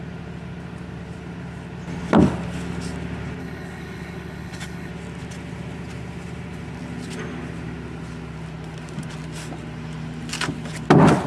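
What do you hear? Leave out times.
Chainsaw running steadily in a chainsaw mill, ripping along an oak log, heard as a faint, even engine drone.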